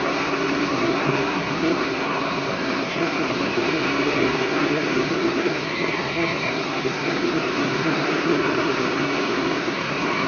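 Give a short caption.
Workhorse upright vacuum cleaner running steadily while it is pushed over carpet: an even rush of suction with a constant motor hum and a higher whine over it.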